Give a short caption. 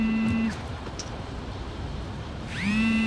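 Mobile phone buzzing with an incoming call.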